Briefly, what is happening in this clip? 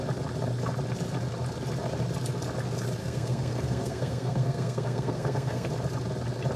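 Soup boiling in a wok on the stove, under a steady low hum.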